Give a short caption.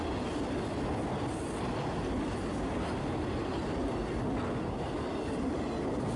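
Steady rumble and clatter of a freight train's autorack cars rolling past, steel wheels running on the rails.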